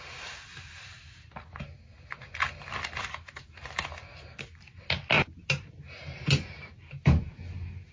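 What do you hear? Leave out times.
Bristle hairbrush dragged through long hair in repeated short swishing strokes.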